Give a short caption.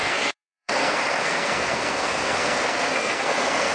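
Plasser & Theurer track-maintenance train at work: conveyor belts carrying and tipping crushed ballast stone, a steady rush of stone and machinery with engine noise beneath.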